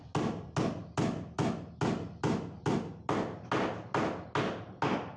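Steel claw hammer driving nails into a wooden floorboard, a steady run of about fifteen sharp strikes, roughly two and a half a second, that stops abruptly near the end.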